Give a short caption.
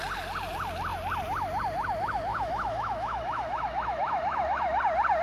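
Fire engine sirens on an emergency run.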